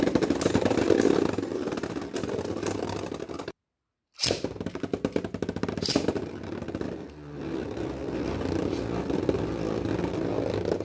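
Two Beyblade Burst spinning tops whirring and grinding as they circle a clear plastic stadium, with repeated sharp clicks as they clash. The sound cuts out completely for about half a second a third of the way in.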